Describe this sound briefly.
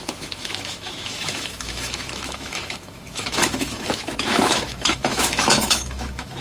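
Handling and rummaging through a wooden box of packaged small electrical parts: irregular knocks, clatter and rustling of plastic packaging.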